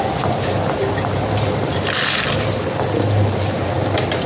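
Steel pot of sprouted moth beans boiling in water on a gas stove: faint steady bubbling, with a brief louder hiss about two seconds in.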